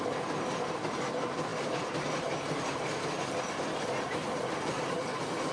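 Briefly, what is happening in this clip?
Steady running noise of a slow-moving passenger train heard from aboard, with wheels rumbling and clattering over the rails and a faint steady tone underneath.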